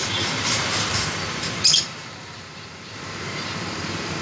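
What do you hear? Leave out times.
Peach-faced lovebirds giving short, shrill chirps.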